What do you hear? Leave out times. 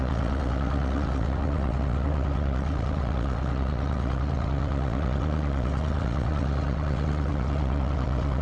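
John Deere 820 tractor engine running steadily under the camera while it tows a New Idea 551 square baler.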